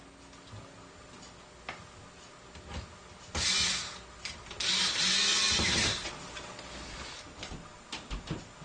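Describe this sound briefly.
Handling of the Roland TD-27 drum module's plastic housing and circuit board during reassembly: scattered clicks and knocks of parts being fitted together.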